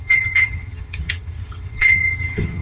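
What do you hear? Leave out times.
Peppercorns poured from a pepper mill into a small bowl, falling in scattered sharp clinks, some of them leaving the bowl ringing briefly.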